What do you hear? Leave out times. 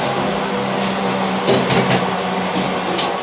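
Kitchen oven being worked: a steady low fan hum swells up, with a couple of knocks.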